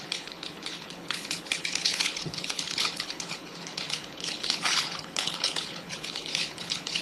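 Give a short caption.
Small sachet packet crinkling as it is torn open and handled, a run of short crackles.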